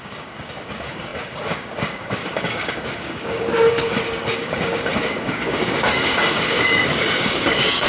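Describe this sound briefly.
E655 series 'Nagomi' electric train passing close by: its rail and running noise builds to a steady loud rush, with clickety-clack of the wheels over the rail joints.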